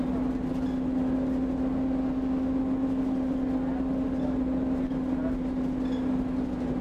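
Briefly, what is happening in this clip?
Volvo B7TL double-decker bus with a ZF automatic gearbox, heard from on board: a steady drivetrain whine over a low engine rumble.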